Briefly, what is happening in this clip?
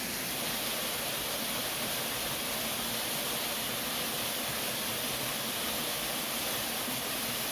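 Nanayo Falls waterfall giving a steady, unbroken rush of falling water.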